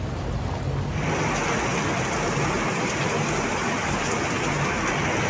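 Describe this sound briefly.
Heavy rain and rushing floodwater on a flooded street, heard as a steady hiss of water.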